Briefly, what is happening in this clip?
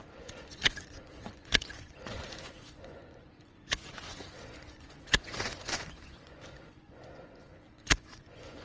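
Hand pruning shears snipping through grapevine canes.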